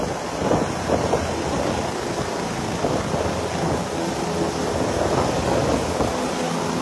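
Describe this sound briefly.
Helicopter coming in to land, its rotor and turbine running with a steady low beat.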